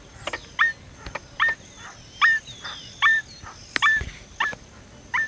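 Paint-billed crake calling: a steady series of short, sharp notes, each sweeping quickly upward, repeated about every three quarters of a second, with a brief rustle near the start.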